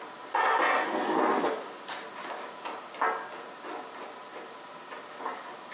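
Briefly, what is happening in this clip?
Irregular metal clanks and clinks of a steel beam trolley being handled and fitted onto a gantry crane's beam, the strikes ringing briefly.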